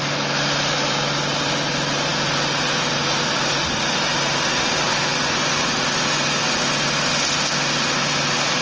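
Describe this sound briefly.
Tractor-mounted TFVJ INDO forestry mulcher at work: the tractor engine runs steadily under load while the free-swinging hammer rotor spins and shreds trees and brush.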